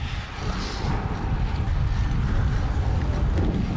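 Wind buffeting the microphone on a moving road bike: a steady low rumbling rush.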